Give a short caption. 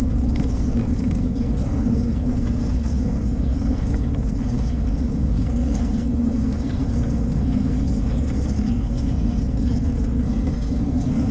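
Steady low rumble of wind on a bicycle-mounted camera's microphone and tyres rolling over a rough paved bike path while riding.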